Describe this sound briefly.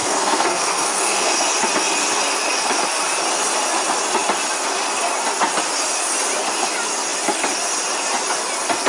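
15-inch gauge steam locomotives and their carriages passing close by.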